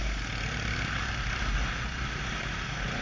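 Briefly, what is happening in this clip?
Dirt bike engine running while riding a trail, with heavy wind buffeting on the helmet-mounted microphone.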